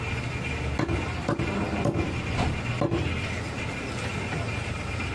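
Large butcher's knife chopping goat meat on a wooden log block: a quick run of four or five sharp blows about half a second apart, between a half and two and a half seconds in.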